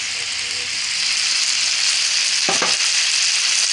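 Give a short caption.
Skinless chicken breasts frying in melted butter in a skillet.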